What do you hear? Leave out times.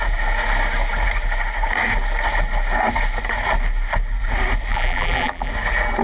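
Steady wind rumble on the microphone over the continuous rush and splash of water along a sailing dinghy's hull as it sails fast through waves.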